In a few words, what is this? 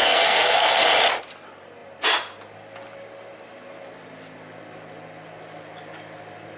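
metal lathe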